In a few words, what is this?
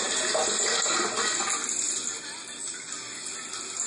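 water tap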